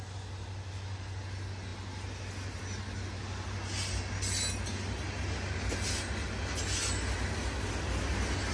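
Freight train of open-top hopper cars rolling past, a steady rumble and rattle of wheels on the rails that grows louder toward the end. A few brief high-pitched wheel noises come through around the middle.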